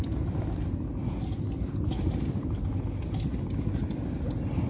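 Wind buffeting the microphone: a steady, irregular low rumble.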